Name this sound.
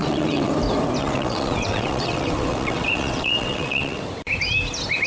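bird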